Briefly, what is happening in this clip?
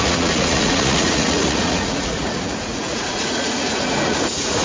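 A Norfolk Southern freight train passing close by. A locomotive horn sounds in a long blast.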